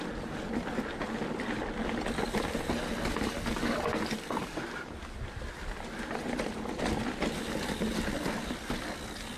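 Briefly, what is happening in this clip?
Mountain bike rolling over a rocky trail, with tyre noise, rattles and knocks from the bike, and wind rumbling on the microphone.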